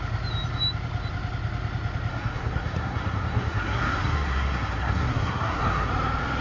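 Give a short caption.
Honda VFR800 V4 motorcycle engine running under way, recorded on the bike with a steady rush of wind and road noise. The engine note rises and falls with the throttle, climbing a couple of times.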